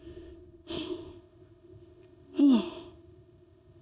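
A person's breath about a second in, then a short voiced sigh falling in pitch about two and a half seconds in.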